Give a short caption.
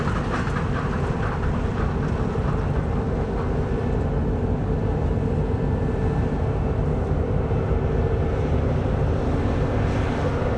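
New Holland CR9090 combine harvester running as it cuts grain: a steady machine rumble with a rattling clatter, growing louder as it comes up close and passes by.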